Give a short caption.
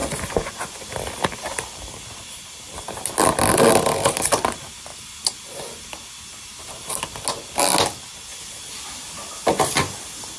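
Watch packaging being handled: paper wrapping and a cardboard box rustling and sliding, with scattered taps and clicks and a few longer rustles.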